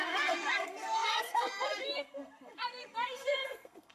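Several people talking at once in overlapping chatter, busiest in the first two seconds and thinning out after that.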